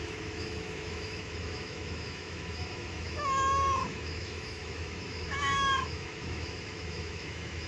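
Tabby cat meowing twice, a couple of seconds apart, over faint steady chirping of insects.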